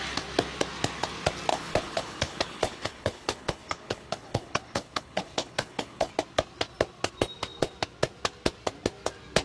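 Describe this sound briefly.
A barber's hands striking a man's back and shoulders in a rapid chopping massage, each blow a sharp smack.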